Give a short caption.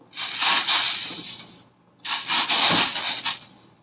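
Beef chunks parboiling in a pot of boiling water.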